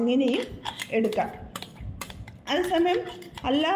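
A metal spoon clinking and scraping against a stainless-steel blender jar as it is emptied into a glass bowl, with a few sharp clinks around the middle. A woman speaks briefly in between.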